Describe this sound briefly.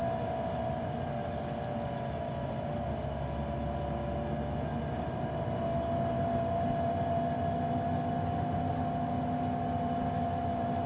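Inside a 2004 Neoplan AN459 articulated bus under way, its Caterpillar C9 diesel engine and ZF automatic transmission running.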